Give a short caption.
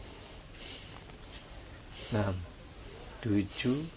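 Crickets chirping in a steady high trill throughout.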